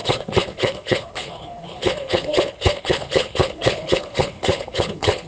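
Airsoft rifle firing single shots in quick succession, about four sharp cracks a second, with a short pause just over a second in.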